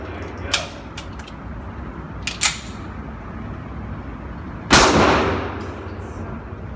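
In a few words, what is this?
pistol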